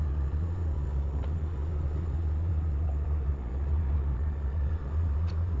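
Boat engine running steadily, a constant low rumble, with a couple of faint clicks on deck.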